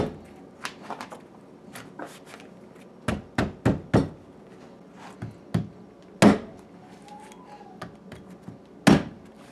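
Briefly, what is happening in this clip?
Cleaver chopping through spiky breadnut (catahar) fruit and striking a plastic cutting board: a long, irregular series of sharp thunks, some coming in quick pairs.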